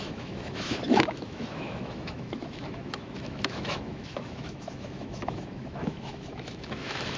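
Wind buffeting the microphone and water moving against a fishing kayak, with scattered light knocks and one louder knock about a second in.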